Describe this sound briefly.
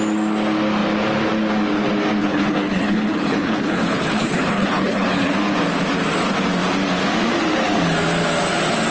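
Turbocharged super stock pulling tractor engine running at full throttle under load.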